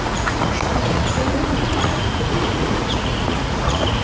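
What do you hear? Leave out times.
Forest ambience: a steady low background rumble with faint bird calls and a few light footfalls on the walkway.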